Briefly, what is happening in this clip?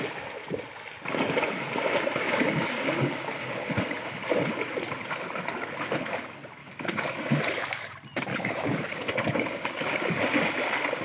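Large fish thrashing and splashing at the water's surface as they feed, in irregular flurries of spray and slaps with a few short lulls.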